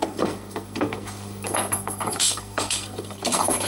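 Keys jangling and metal clinking as a padlock and chain on a wooden cell door are unlocked, heard as a string of sharp irregular clicks. A steady low hum runs underneath.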